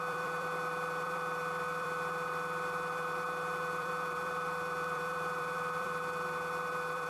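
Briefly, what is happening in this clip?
Light single-engine aircraft in cruise, heard through the cockpit audio feed: a steady engine and propeller drone with several constant tones that do not change.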